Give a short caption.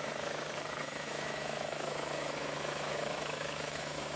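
Airbus H145 (Eurocopter EC145) helicopter's twin turbine engines and rotor running at take-off power.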